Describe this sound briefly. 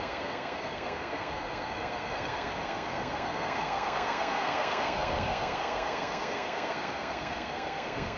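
Empty grain hopper wagons rolling by on steel wheels.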